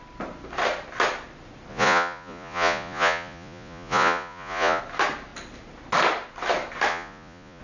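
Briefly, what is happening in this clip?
Nerf Elite 2.0 Eaglepoint blaster being primed and fired again and again in its normal firing mode.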